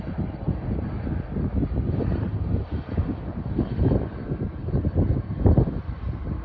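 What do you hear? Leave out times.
Boeing 767-300ER's twin jet engines running as the airliner rolls out after landing on a wet runway, a loud rumble that swells and ebbs.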